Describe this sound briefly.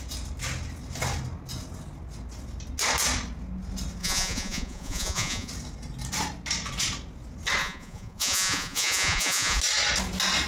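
Irregular knocks, clinks and scraping from tiling tools and a metal strip being handled.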